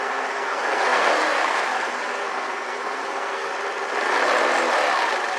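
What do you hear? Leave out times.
Suzuki Address V50 scooter's 49cc four-stroke single idling steadily.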